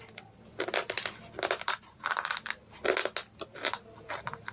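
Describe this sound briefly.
A person chewing something hard and crunchy.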